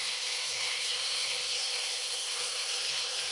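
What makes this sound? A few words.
power tool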